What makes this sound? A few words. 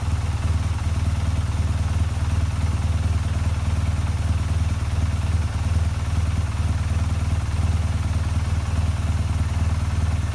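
motorcycle engine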